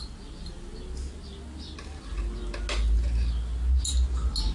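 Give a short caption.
A small metal spoon clinking and scraping lightly, a few scattered clinks, as baking soda is spooned from a cup into a foil-wrapped plastic bottle for a baking-soda volcano.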